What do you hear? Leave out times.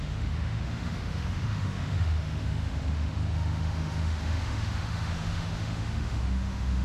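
Rain falling on a city street with motor traffic: a steady hiss over a low vehicle rumble.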